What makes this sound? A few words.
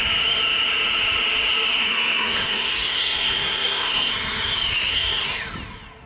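leaf blower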